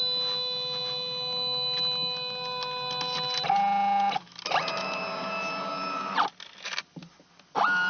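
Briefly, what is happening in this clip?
Stepper motors of a Shapeoko Pro XXL CNC router whining as the gantry makes a series of jog moves.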